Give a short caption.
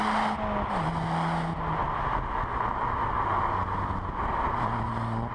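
Audi S3's turbocharged four-cylinder engine heard at its standard quad exhaust tips while driving, with wind and road noise throughout.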